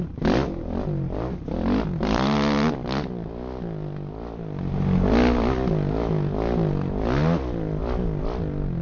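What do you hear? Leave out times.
Onboard sound of an off-road race vehicle's engine at speed, revving up and dropping back again and again through the gears over rough ground. Repeated bursts of rushing, rattling noise from wind and the rough trail hit the onboard microphone.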